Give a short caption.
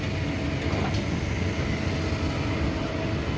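Kobelco hydraulic excavator working soil, its diesel engine running steadily as a low rumble with a faint steady whine over it.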